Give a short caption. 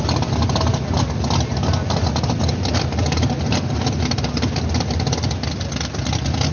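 Fox-body Ford Mustang drag car's engine running at idle, steady and loud.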